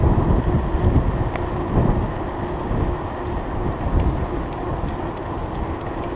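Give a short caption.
Wind buffeting the microphone of a handlebar-mounted camera on a moving mountain bike, mixed with tyre noise on rough asphalt and light clicks and rattles from the bike; the rushing swells louder a few times.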